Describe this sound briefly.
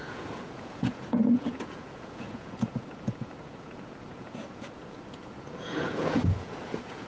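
Sharp clicks and knocks of a plastic tub of shredded tobacco being handled.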